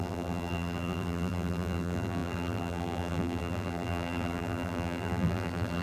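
Distant jet aircraft engines across an airfield: a steady rumble with a thin, faint high whine.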